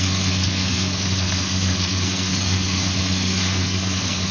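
Onions, tomatoes and green chillies frying in ghee in an aluminium pan, an even steady sizzle over a low steady hum.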